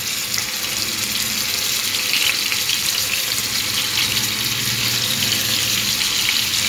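Masala-coated vatta fish pieces sizzling and crackling steadily in hot oil in a non-stick frying pan as they start to fry.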